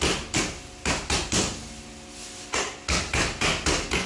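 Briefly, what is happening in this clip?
Bread dough being slapped and pressed by hand on a stainless-steel worktable.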